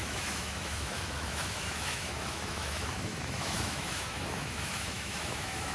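Water rushing and splashing along the side of a moving boat through choppy wake, with wind buffeting the microphone.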